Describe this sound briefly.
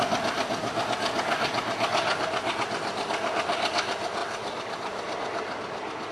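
A diesel locomotive pulls a passenger train away from a station under hard acceleration, working heavily as it comes close and passes.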